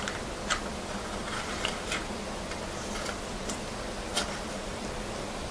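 Small irregular clicks and taps of metal as the stainless-steel case back and its rubber seal are fitted by hand onto a Seiko V175 chronograph case held in a watch case holder. A steady low hum runs underneath.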